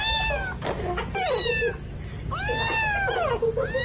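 Tabby kitten meowing about four times in a row, each meow rising then falling in pitch.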